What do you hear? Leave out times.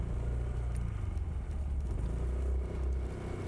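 Honda PCX160 scooter's single-cylinder engine running steadily as it is ridden, with a low rumble that eases a little a few times.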